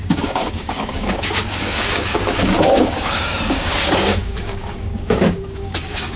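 Handling noises from work on a car: scattered clicks and rubbing, a longer scraping stretch through the middle, and one sharp knock near the end.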